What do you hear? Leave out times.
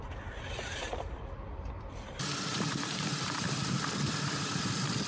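A radio-controlled toy Cybertruck driving on asphalt: its small electric motor and gearing whine steadily, with small ticks from the tyres rolling over grit.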